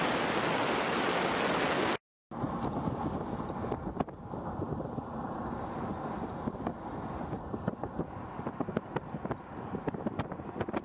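Wind and road noise from a vehicle driving along a highway, loud and steady for about two seconds. After a brief cut it comes back quieter, a low rumble of wind on the microphone with scattered light clicks.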